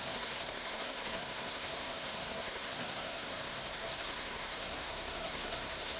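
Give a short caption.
Air-over-hydraulic long ram's air-driven pump running with a rapid, steady chatter as it pushes the ram out to full extension.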